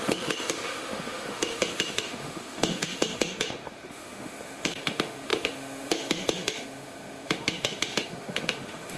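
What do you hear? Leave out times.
Hammer striking a wood chisel as it cuts a notch into a round wooden pole and splits off chips: sharp taps in quick runs with short pauses between them.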